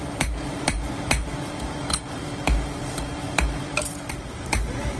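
Hand hammer striking hot iron on a steel anvil, forging electrical wiring hooks: sharp metallic blows, about two a second at an uneven pace.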